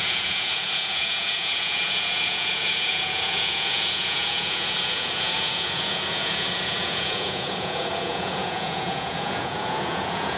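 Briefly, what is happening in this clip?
Rescue helicopter's turbine engines running up on the ground as the main rotor spins up for take-off.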